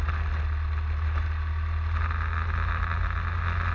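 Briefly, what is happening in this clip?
Racing kart engine running hard at speed, heard onboard.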